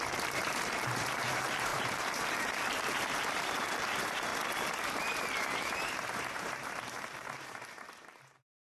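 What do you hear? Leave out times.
Crowd applauding.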